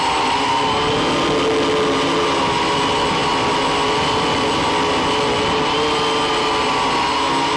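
An octocopter's eight motors and propellers running in climbing flight: a loud, steady buzzing whine made of several close pitches that waver slightly, dipping a little in the first second.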